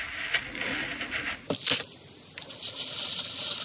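Craft knife blade faintly scratching as it cuts through a paper page laminated with clear film on a cutting mat, with one sharp click a little before halfway, then a brief pause before the scratching resumes.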